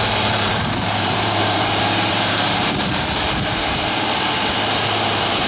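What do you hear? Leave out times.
MAN TGS 32.400 8x4 concrete mixer truck's six-cylinder diesel engine running as the truck drives up, passes close and pulls away.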